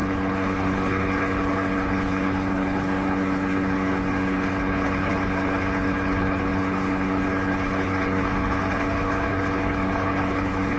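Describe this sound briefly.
Yamaha 40 hp outboard motor running steadily at high speed, pushing a passenger longboat, with the rush of wind and water underneath.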